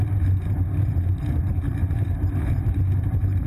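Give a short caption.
Steady, loud rumble of wind and road vibration picked up by a seat-mounted action camera on a moving bicycle, strongest in a deep hum.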